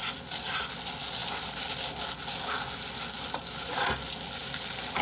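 Thin disposable plastic gloves crinkling and rustling as gloved hands squeeze and pack a rice ball, with a few sharper crackles about four and five seconds in.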